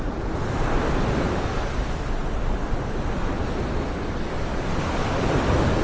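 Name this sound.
ocean waves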